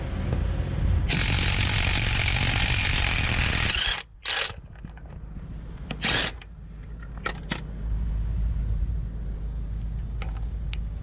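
Brushed-motor HART half-inch cordless impact wrench hammering on a rusty axle nut for about three seconds until it comes off with no problems, then two short bursts as the loosened nut is spun off. A few light metallic clicks follow.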